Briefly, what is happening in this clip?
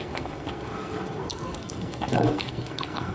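Close-miked chewing of spicy instant noodles.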